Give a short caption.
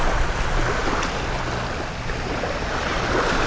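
Small waves breaking gently and washing up on a sandy shore, with wind rumbling on the microphone.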